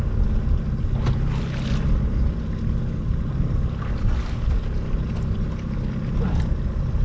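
Fishing boat's motor running with a steady low hum, mixed with wind and water noise, and a few faint knocks.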